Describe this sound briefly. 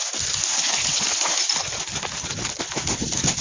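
Footsteps crunching and scuffing on loose scree stones, an irregular run of steps while climbing a steep slope.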